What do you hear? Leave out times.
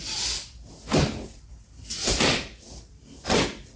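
Sharp slaps and thuds of a kenpo kata being performed barefoot on a mat.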